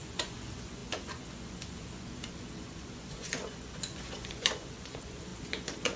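Several faint, irregular clicks and ticks from hands handling and opening the packaging of a Blu-ray steelbook, over a low steady room hum.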